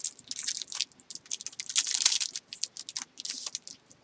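Packaging crinkling and rustling in short, irregular crackles as small items are unwrapped and handled by hand. The crackles thin out near the end.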